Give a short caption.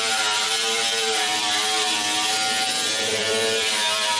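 A few light clicks and knocks of handling.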